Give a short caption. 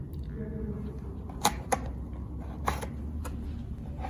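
Cardboard box and paper packing handled while a vacuum power nozzle is unpacked.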